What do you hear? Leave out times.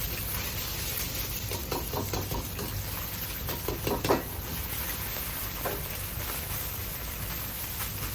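Egg and rice frying and sizzling in hot oil in a wok, with a metal ladle scraping and knocking against the wok throughout.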